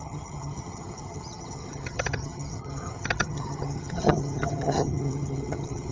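Spinning reel being cranked on a retrieve: a steady low rumble with a handful of short sharp clicks around the middle.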